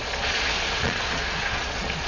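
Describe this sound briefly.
Shrimp, shimeji mushrooms and green peppers sizzling and bubbling in oil in a frying pan, stirred with a spatula, with a few knocks against the pan.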